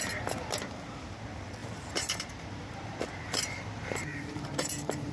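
Several sharp metallic clinks at irregular intervals as a steel knife knocks against an iron charcoal brazier while a papad is roasted over the coals, over a steady hum of street traffic.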